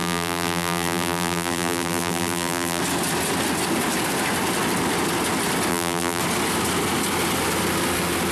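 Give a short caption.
Kubota 105X combine harvester running steadily at work, its engine and its cutting and threshing machinery going together as it harvests rice.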